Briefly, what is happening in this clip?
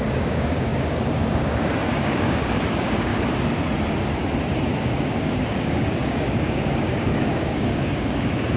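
Steady rush of Elk Creek's falling and running water, a constant noisy hiss.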